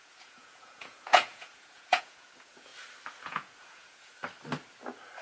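Scattered clicks and knocks of hard plastic and metal parts as an RC truggy chassis is handled, with two sharper knocks about one and a half seconds in and lighter taps after them.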